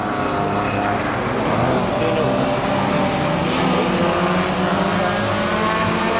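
Rallycross race car engines running hard around the circuit, several engine notes overlapping, their pitch climbing and dropping with the throttle and gear changes.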